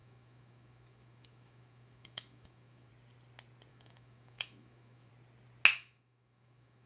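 Small hard-plastic Playmobil figure parts clicking as they are fitted together by hand: a few light clicks, then one sharp, much louder snap near the end as the head is pressed onto the torso.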